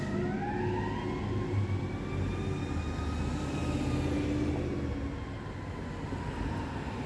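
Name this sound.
fire engine siren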